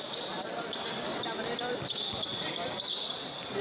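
Ambience of an indoor basketball game: a steady murmur of crowd chatter in a large hall, with the ball bouncing and scattered sharp taps from play on the court.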